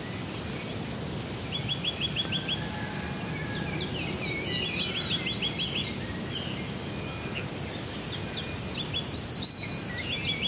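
Several songbirds singing and calling together. Short runs of quick, evenly spaced chirps come three times among the other calls, over a thin, steady high-pitched tone.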